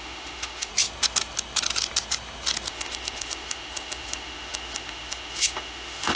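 Pages of a thin paperback booklet being flipped by hand: a quick run of light paper clicks and rustles, then a few sparser ones and one much louder paper snap a little past six seconds in.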